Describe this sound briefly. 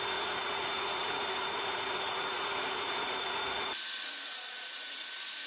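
Table saw running and cutting a red oak board, in several passes joined by hard cuts.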